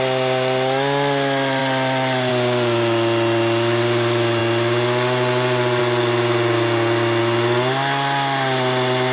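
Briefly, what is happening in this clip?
Craftsman 14-inch two-stroke chainsaw cutting through a log at full throttle. The engine note drops as the chain loads in the cut and rises again several times.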